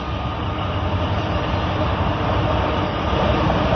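ALCO RSD-16 and GAIA diesel locomotives approaching, their engine rumble and running noise growing steadily louder.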